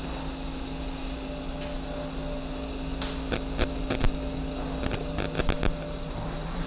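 Footsteps on a hardwood floor: a few sharp, irregular knocks, some in quick pairs, the loudest just before six seconds in, over a steady low hum.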